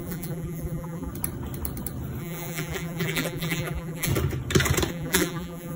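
A run of irregular light clicks, sparse at first and then quicker and louder from about halfway, over a low steady hum.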